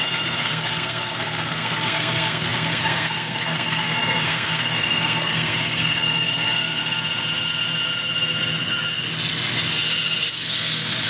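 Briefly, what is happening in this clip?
Bandsaw running steadily while its blade cuts through a wooden block, sawing out a spoon blank.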